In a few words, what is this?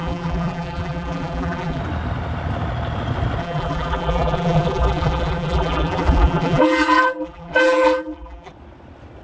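truck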